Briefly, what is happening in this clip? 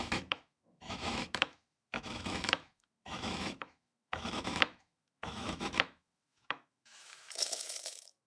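Chef's knife chopping a bar of dark chocolate into shavings on a wooden cutting board.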